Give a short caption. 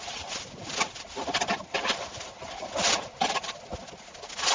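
Gear being handled in an SUV's cargo area: irregular knocks, clatters and rustles of nylon bags and equipment being moved.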